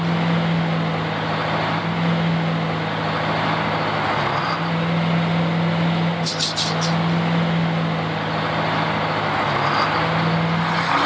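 Circular sawmill running: the large circular saw blade and its drive spinning steadily with a constant low hum. A quick run of high ticks comes about six and a half seconds in.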